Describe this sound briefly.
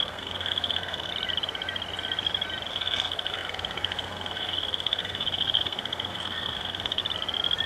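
A frog calling.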